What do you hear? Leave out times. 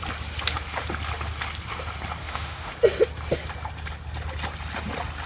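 A gaited mule wading through a shallow creek, its hooves splashing in the water and stepping in mud.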